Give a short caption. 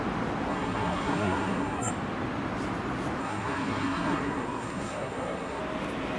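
Steady rumble of road traffic.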